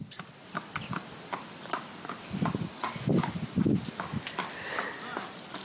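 A horse being ridden: a run of hoof falls with several louder low breaths or snorts in the middle.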